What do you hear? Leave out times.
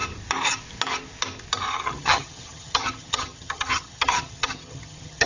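Coconut curds (latik) frying in bubbling coconut oil in a metal pan, with a steady sizzle.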